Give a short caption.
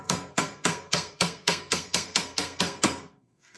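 Claw hammer driving a blunted nail through a small wooden block.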